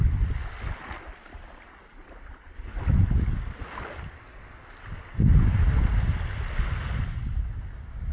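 Wind buffeting the microphone in three gusts, the longest near the end, over a soft hiss of small waves washing in shallow water.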